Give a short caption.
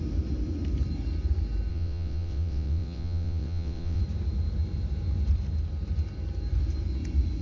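Cabin noise of a jet airliner taxiing: a steady low rumble from the engines at low power, with a faint steady high whine.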